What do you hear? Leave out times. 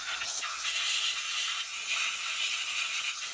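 Compressed-air blow gun hissing steadily and loudly, blasting dirt and debris out of the spark plug wells of the engine's cylinder head.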